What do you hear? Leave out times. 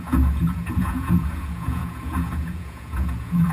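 Wind buffeting the microphone and water slapping against a small boat's hull, a gusting low rumble, with a few sharp knocks and clicks from gear on the boat.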